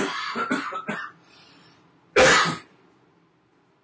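A man off camera clearing his throat with a few quick coughs, then one much louder single cough about two and a half seconds in.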